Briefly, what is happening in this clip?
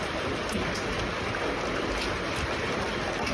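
Light rain falling: a faint steady hiss with scattered single drops ticking at uneven intervals.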